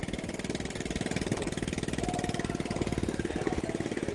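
An engine running steadily nearby with a rapid, even putter.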